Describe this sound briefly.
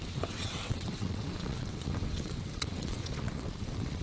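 Puukko knife slicing through raw beef on a wooden board, with scattered small clicks over a steady deep background rumble.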